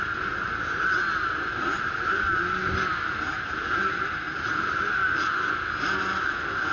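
A row of motocross bikes running together at the start line, their engines held at steady revs in a dense, continuous drone.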